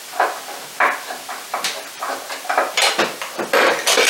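Light wooden knocks and clicks from handling a homemade drum sander: its hinged wooden hood is taken hold of and lifted, with the loudest knocks near the end.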